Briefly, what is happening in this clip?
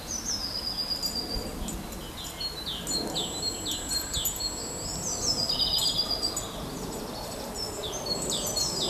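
Several garden songbirds singing, with overlapping chirps and quick descending trills, over a steady low outdoor rumble.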